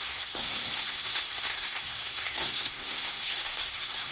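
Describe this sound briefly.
Bata fish frying in mustard oil in a stainless-steel kadai: a steady hiss of sizzling oil, with a few sharp clicks of a metal spatula against the pan.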